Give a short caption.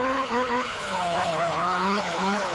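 Taylor RC 35cc two-stroke engine of a 1/5-scale gas-powered MCD XS5 Max RC car, revving up and dropping back over and over as the car is driven through accelerations and slowdowns, its pitch rising and falling again and again.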